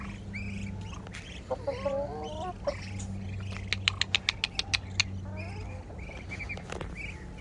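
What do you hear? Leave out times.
Backyard chickens clucking and squawking in short gliding calls, with two bursts of rapid clicking and a steady low hum underneath.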